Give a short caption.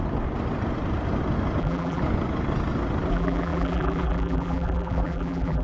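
Steady outdoor city ambience: a constant rumble of road traffic in the distance.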